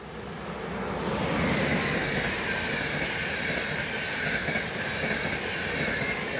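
RegioJet passenger train, an electric locomotive hauling coaches, passing close by. The rumble and rail noise swell about a second in and hold steady with a high whine on top, then drop as the last coach goes by near the end.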